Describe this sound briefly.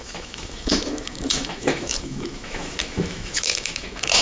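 Snow crab leg shells being cracked and snapped apart by hand, giving scattered sharp cracks and clicks, with close-up chewing.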